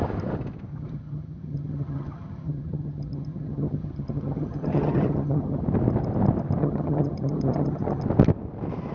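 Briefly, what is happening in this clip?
Wind buffeting the exposed microphone of a camera on a Tesla Model 3 Performance driving on a snow-covered ice track, over a steady rumble of tyres on snow and ice with scattered clicks.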